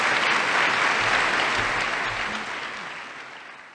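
Audience applauding in a large hall, fading out near the end.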